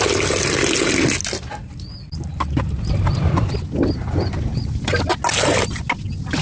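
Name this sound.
water tap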